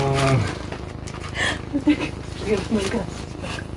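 Human voices making non-word sounds: a held hum at one steady pitch for about half a second, then a few short vocal sounds, with brief rustling and scuffling noises in between.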